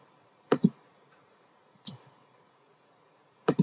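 Computer keyboard keys clicking as code is typed: a pair of keystrokes about a second in, a faint one near two seconds and a quick run of several near the end, with silence between.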